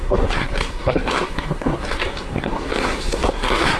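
A person gulping a fizzy drink straight from a glass bottle, with short regular swallows about two to three a second.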